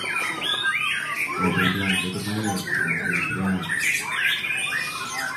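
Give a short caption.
Many caged white-rumped shamas (murai batu) singing at once: a dense, overlapping chorus of quick gliding whistled phrases.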